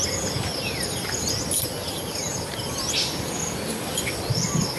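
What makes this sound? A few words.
insects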